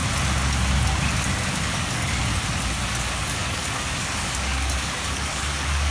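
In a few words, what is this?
rain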